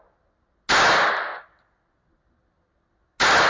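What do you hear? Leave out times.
Beretta 950 Minx .22 Short pocket pistol firing five slow, unevenly spaced shots, each a sharp crack with a short echo in the indoor range; two of the shots are softer.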